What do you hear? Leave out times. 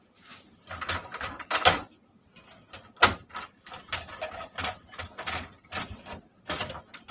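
Hands handling circuit boards and wiring inside an open power amplifier's metal chassis: irregular clicks, knocks and rattles.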